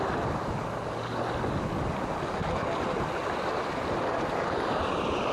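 Wind buffeting the microphone over small waves lapping at a stony shore, a steady noise with no distinct events.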